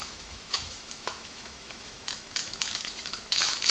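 Baseball trading cards and a card pack being handled on a table: scattered light clicks and flicks, then a louder crinkling rustle of the pack wrapper near the end.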